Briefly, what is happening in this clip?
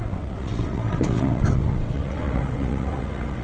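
Steady low hum of a distant motor.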